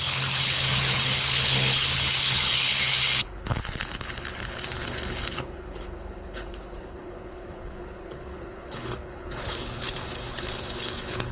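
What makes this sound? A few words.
angle grinder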